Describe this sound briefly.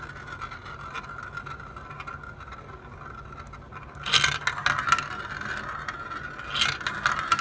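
Glass marbles rolling through a plastic marble run: a steady whirring as they circle the funnels, broken by sharp clicks and clacks as they drop and strike the track.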